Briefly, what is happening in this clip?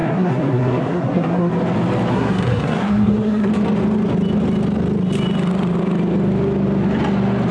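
Prototype race car engine running steadily at idle, an even pitched engine note with no revving.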